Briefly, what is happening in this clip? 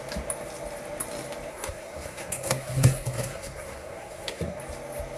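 Hands punching down risen bread dough in a stainless steel bowl and lifting it out: soft handling noises with scattered knocks against the metal bowl.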